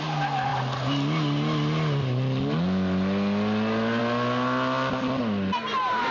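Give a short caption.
Peugeot 106 rally car engines revving hard, the pitch climbing and dropping through gear changes, with tyre squeal as a car slides through a hairpin.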